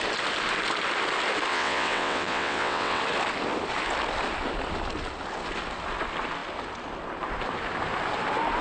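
A rider in SA1NT motorcycle jeans dragged across coarse asphalt behind a car on tow ropes: a steady gritty scraping of denim and body armour on the road surface, mixed with wind on the microphone. Near the end a thin whine comes in and slowly rises in pitch.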